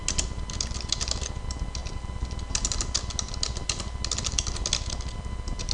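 Computer keyboard typing: runs of quick keystrokes with a short pause about one and a half seconds in, over a faint steady hum.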